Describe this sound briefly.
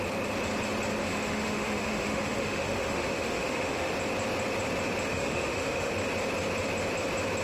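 Steady machinery noise of a ship's engine room: a constant dense hum with several steady whining tones held at different pitches, unchanging throughout.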